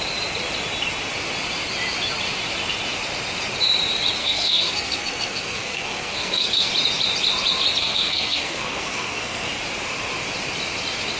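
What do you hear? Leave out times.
Small songbirds singing.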